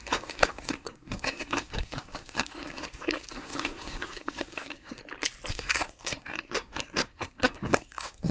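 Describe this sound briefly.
Close-miked crunching and chewing as sauced Korean fried chicken (yangnyeom chicken) is bitten and eaten, a dense run of crisp crackles.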